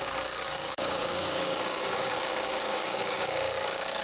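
Baileigh PH-19 reciprocating power hammer running at its rapid stroke rate (about 1700 beats a minute) with a beading die, hammering a bead into a sheet-metal panel: a loud, steady, fast mechanical hammering.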